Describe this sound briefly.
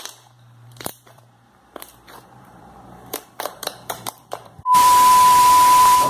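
Hands squishing, stretching and kneading glossy slime, with sticky clicks and crackling pops coming in clusters.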